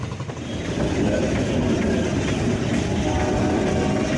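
Passenger train coaches rolling past close by, wheels running on the rails; the noise swells about a second in and then holds steady.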